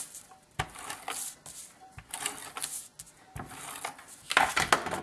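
Card stock being handled with small clicks and rustles, then an adhesive tape runner drawn across the card in a louder rasping stretch about four and a half seconds in, laying glue tape for layering the paper.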